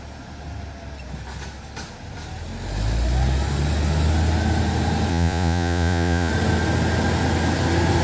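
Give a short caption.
Crawler bulldozer's diesel engine running at lower revs.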